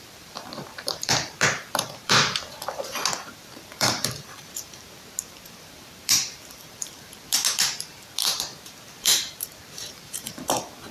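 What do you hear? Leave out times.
Irregular clicks, taps and light knocks of hand-held 3D-printed plastic gearbox parts and small steel pins being handled and pushed together, a few sharp clicks at a time.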